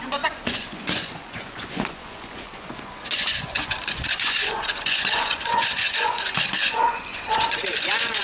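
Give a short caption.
A dog biting and tugging a jute bite sleeve.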